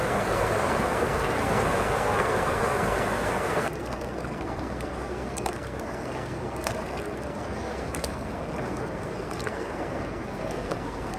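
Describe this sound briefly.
River water rushing steadily over a shallow riffle.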